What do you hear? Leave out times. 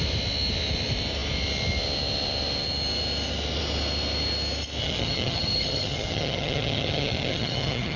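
Table saw running and cutting the cheek of a walnut tenon, the rail held upright in a tenoning jig.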